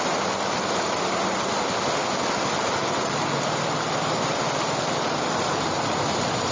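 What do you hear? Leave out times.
Auto-rickshaw engines running as three-wheelers drive through shallow floodwater, over a steady rush and splash of churned water. The engine hum swells and fades several times as vehicles pass.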